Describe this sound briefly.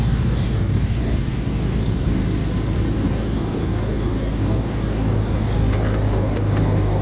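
Engine of a 10¼-inch gauge miniature railway locomotive running steadily as it hauls its passenger carriages past.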